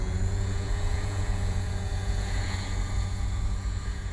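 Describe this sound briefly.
Electric 450-size RC helicopter (HK450GT) running, a whine from its brushless motor and rotors whose pitch rises and falls as the head speed and collective change.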